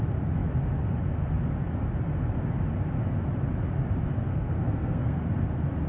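Steady low drone of an airliner cabin in flight: an even engine rumble with air hiss, unchanging throughout.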